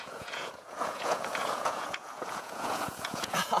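Nylon tent fabric rustling and scuffing as people crawl in through the tent doorway.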